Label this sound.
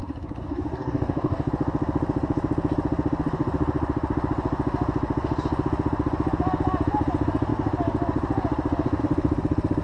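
motorcycle engine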